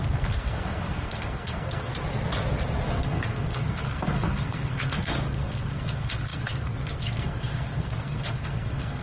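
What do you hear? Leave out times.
Eggs frying in hot bacon grease in a stainless steel pan over a charcoal grill, sizzling with a steady crackle of small pops.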